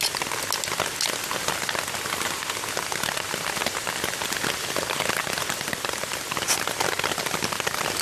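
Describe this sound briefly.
Rain pattering steadily on a silnylon tarp overhead.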